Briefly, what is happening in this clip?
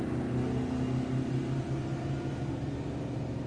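Mercury 150 four-stroke outboard motor accelerating hard.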